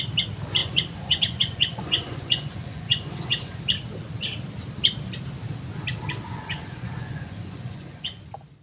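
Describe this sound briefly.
Steady high-pitched insect drone over a low background hum.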